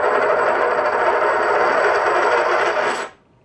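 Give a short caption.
A silver bullion coin spinning and wobbling down on a wooden tabletop.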